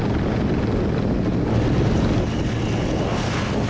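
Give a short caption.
Motorcycle engines running steadily at cruising speed with wind and road rush.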